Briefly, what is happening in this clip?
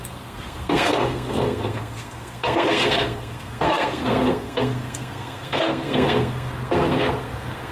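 A steel rod scraping and knocking against the inside of a steel-drum furnace as it rakes through dross and molten aluminium. It makes about a dozen irregular strokes over a steady low hum.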